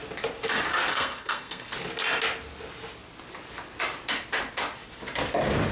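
A tarot deck being shuffled by hand: a string of irregular light card taps and slaps, with a heavier knock near the end.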